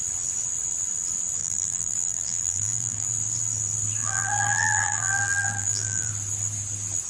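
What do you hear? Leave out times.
Steady high-pitched insect drone.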